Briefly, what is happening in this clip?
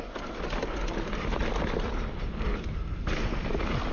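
Downhill mountain bike riding a dirt trail: a continuous rush of tyre and wind noise with many sharp knocks and rattles as the bike hits bumps.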